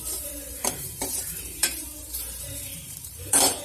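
Steel ladle stirring and scraping dried anchovies frying in oil in a metal kadai, over a steady sizzle. The ladle clinks sharply against the pan twice and strikes it with one loud clank about three and a half seconds in.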